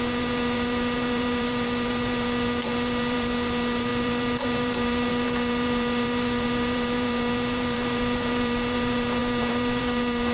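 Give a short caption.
Steady electrical mains hum, one low tone with a ladder of higher overtones.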